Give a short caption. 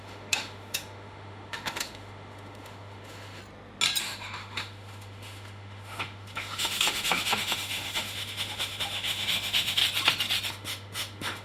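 Scattered light metal clinks.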